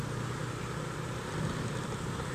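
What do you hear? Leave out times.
2012 Honda Vario 125 scooter cruising.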